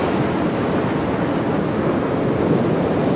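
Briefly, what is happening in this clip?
Ocean surf.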